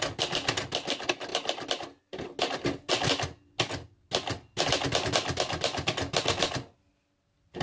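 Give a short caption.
Manual typewriter being typed on: a 1966 Singer Professional T-62, a rebadged Royal Safari.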